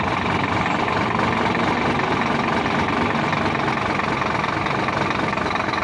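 Scania P310 fire truck's diesel engine idling steadily, loud and even, broken off abruptly near the end.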